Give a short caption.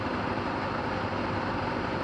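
Single-engine light airplane's piston engine and propeller running steadily, heard from inside the cockpit while the plane descends on approach to land.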